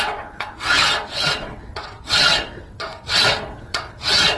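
A 3/8-inch round bastard-cut rat-tail file rasping over high-carbon steel clamped in a vise, filing a rounded groove into the tool's face. There are about six even strokes in one direction, roughly a second apart.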